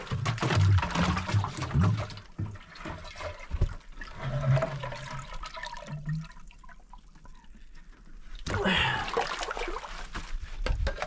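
Water gurgling and splashing as a plastic jerry can is held under the surface of a shallow muddy pool and fills, air glugging out of its neck. A louder burst of splashing comes about eight and a half seconds in.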